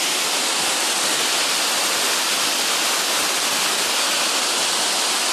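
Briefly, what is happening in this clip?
Bâlea Waterfall's water cascading down steep rock steps: a loud, steady rush of falling water.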